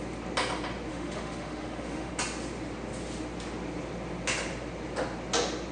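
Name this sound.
hand tool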